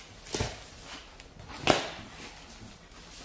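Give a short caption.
Scissors cutting the packing tape and cardboard of a delivery box.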